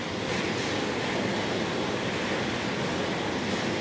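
Steady rushing background noise, even and unbroken, with no distinct events.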